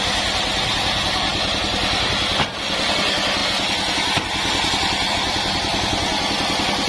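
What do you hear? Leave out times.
Engine-driven mobile band sawmill running steadily, its band blade ripping lengthwise through a hard acacia log.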